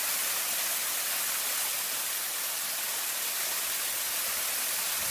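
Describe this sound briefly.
Small mountain waterfall splashing steadily down granite rock into a pool, an even rushing hiss.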